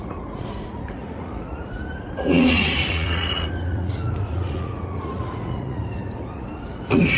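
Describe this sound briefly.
A siren wailing slowly.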